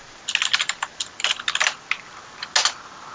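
Computer keyboard typing: a quick run of keystrokes for about a second and a half, then a single louder keystroke near two and a half seconds in.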